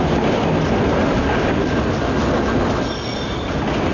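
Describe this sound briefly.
Freight train of enclosed autorack cars rolling past close by: a steady rumble of steel wheels clattering on the rails, with a thin steady high whine from the wheels.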